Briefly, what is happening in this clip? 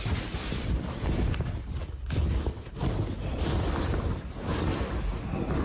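Handling noise from a quilted cotton bag being worked by hand: irregular rustling of the fabric.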